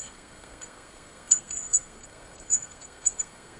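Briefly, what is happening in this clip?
Metal climbing hardware clinking.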